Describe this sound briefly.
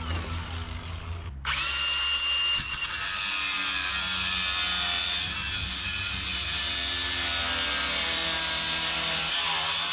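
Milwaukee cordless angle grinder running, grinding bolts off a steel miter-saw mount with a high whine that sags slightly as the disc bites.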